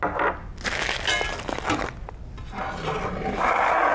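Handling noises on a wooden tabletop: a plastic bag crinkling and a small brass fitting clicking down, then a louder scrape near the end as a stainless steel box is slid across the table.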